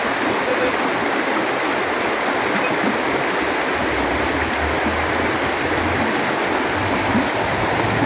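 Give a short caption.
Steady rush of flowing water from a waterfall and its stream.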